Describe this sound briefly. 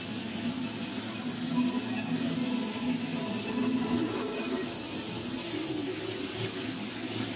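Ryobi electric pressure washer running steadily, its motor and pump humming with a constant high tone over it, while the water jet hisses against the concrete.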